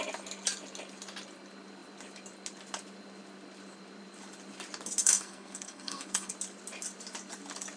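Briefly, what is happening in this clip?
Scattered light clicks, taps and rattles of a bicycle wheel with a wide tire being handled and fitted at the frame, with a few sharper knocks.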